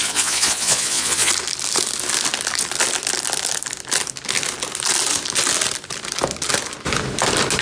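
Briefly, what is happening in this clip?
Clear plastic sleeve crinkling and rustling in irregular spurts as a rolled canvas is slid out of it by hand.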